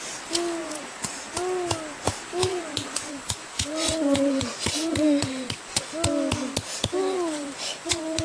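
Pestle pounding in a small mortar, sharp knocks two or three a second, crushing chili and other ingredients. A repeated hooting call, about once a second, sounds behind it.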